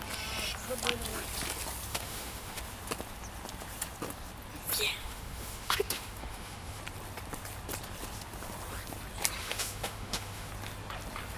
Ecole élémentaire Pérey, Cronenbourg Ouest, Strasbourg, France - Schoolyard with some planes passing in the air
Some children walking in the schoolyard and listening to the planes passing above them.